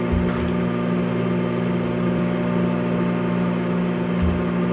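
A steady machine hum, with two soft knocks as aluminium bait injection molds are handled on a wooden workbench: one about half a second in and one near the end.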